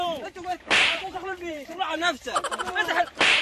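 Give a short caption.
Men yelling and crying out in a scuffle, broken by three short, sharp hits.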